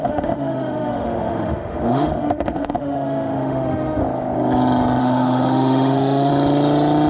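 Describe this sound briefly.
Audi RS3 8V's Stage 2 tuned, turbocharged 2.5-litre five-cylinder engine and exhaust, heard close to the tailpipe while driving hard. The engine note climbs with revs and drops at each gear change or lift of the throttle, several times over.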